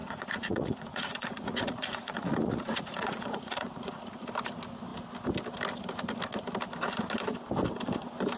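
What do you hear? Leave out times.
Sped-up sound of hand work on a van's door trim: a quick, irregular jumble of clicks, clinks and rattles from tools, screws and plastic panel clips, over a faint steady hum.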